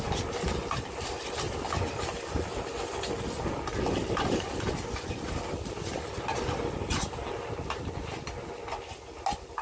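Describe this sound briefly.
Spam sizzling in a canteen cup over an alcohol stove, with scattered small pops and crackles, over a low uneven rumble.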